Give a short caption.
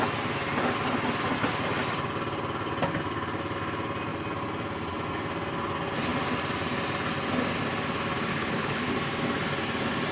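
Compressed-air spray gun hissing steadily as it sprays the wheel during spray chroming, over the steady running of an air compressor.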